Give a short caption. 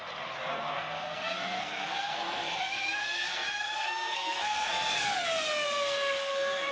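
2003 Formula 1 cars' 3.0-litre V10 engines running at very high revs. The shrill engine note falls and climbs again several times as the cars slow for the corner and accelerate out of it, with two cars overlapping at times.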